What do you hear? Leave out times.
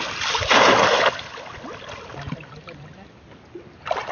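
Shallow pond water splashing and sloshing as a man wades and lunges with his hands, grabbing for a fish. Two bouts of splashing.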